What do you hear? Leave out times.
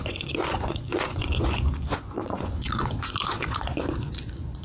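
Close-miked chewing of Thai spicy shrimp salad, raw and blanched shrimp with fresh vegetables, eaten by hand: many irregular crisp crunches with wet mouth sounds.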